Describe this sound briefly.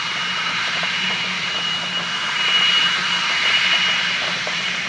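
Jet engines of a Boeing 777 running at low taxi power: a steady whine over a rushing noise.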